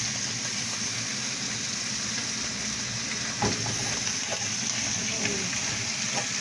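Tomatoes and serrano chiles sizzling steadily as they roast on a hot comal. The sound cuts off abruptly near the end.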